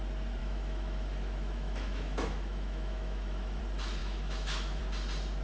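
Steady low electrical hum, with a sharp click a little after two seconds in and a few soft knocks between about four and five seconds in.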